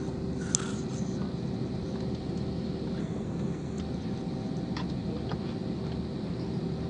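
Steady cabin noise of a jet airliner taxiing, heard from inside the cabin: a low engine and air hum with a few constant tones. A single sharp click about half a second in.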